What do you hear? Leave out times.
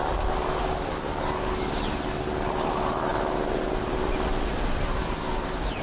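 Distant Class 66 diesel locomotive, with its two-stroke V12 engine, hauling a long train of hopper wagons.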